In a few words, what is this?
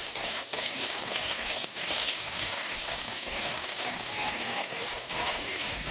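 water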